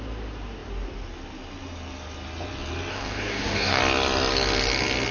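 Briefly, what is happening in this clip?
Low drone of a car driving slowly in traffic, heard from inside the cabin.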